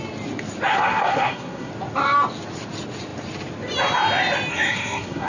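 Chickens clucking in the background, with a rooster crowing about four seconds in, one long call that falls slightly at the end.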